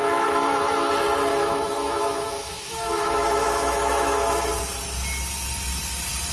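Diesel locomotive's air horn sounding two long blasts, a chord of several steady notes, with a short break about two and a half seconds in, over the locomotive's low engine rumble. Both stop abruptly near the end.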